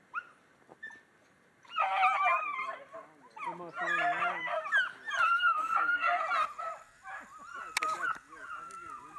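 A small pack of beagle hounds (13-inch females) giving tongue as they run a rabbit's trail, several voices baying and yipping over one another. The pack breaks into full cry about one and a half seconds in.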